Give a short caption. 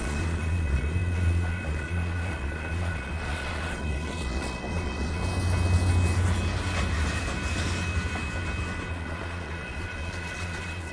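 Union Pacific manifest freight train rolling past: the steady heavy low rumble of the diesel locomotives and freight cars on the rails, with a clatter of wheels and thin steady high tones above it.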